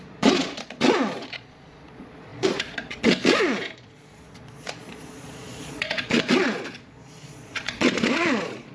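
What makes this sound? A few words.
power tool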